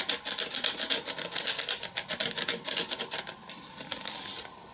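Paper-foil sachet of ground black pepper crinkling and rattling as it is shaken over a plastic blender jar: a rapid run of sharp little clicks that thins out after about three and a half seconds.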